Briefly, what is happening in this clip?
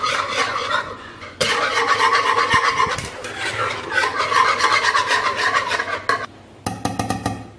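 Wire whisk beating thick custard cream in a metal saucepan, its wires scraping rapidly against the pan in several stretches with brief pauses.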